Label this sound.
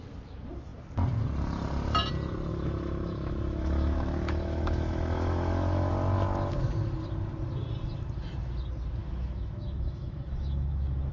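vehicle engine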